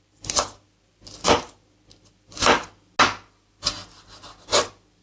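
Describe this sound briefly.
Kitchen knife slicing red bell pepper into thin strips on a wooden cutting board.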